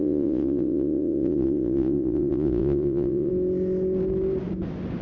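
Benelli 600i's inline-four engine running through a single aftermarket M4 silencer under way. The revs climb slowly and steadily, then about four and a half seconds in the note drops to a lower, quieter run.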